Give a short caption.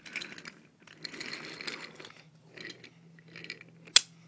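Thomas Wooden Railway toy engine and wooden trucks rattling along wooden track as they are pushed by hand in shunting, in several short bursts.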